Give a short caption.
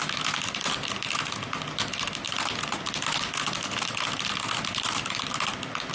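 Fast typing on a Leopold FC750R mechanical keyboard.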